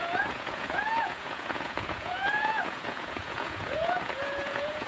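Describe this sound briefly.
A steady hiss like rain falling.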